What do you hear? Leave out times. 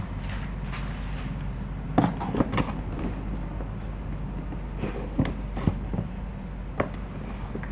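Handling noises as a cardboard box is moved around.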